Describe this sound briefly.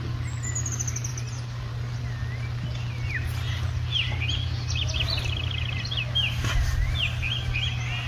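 Several wild birds calling and singing: short chirps, chattering trills and a few quick descending whistles.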